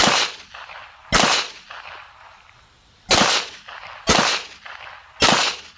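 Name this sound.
pistol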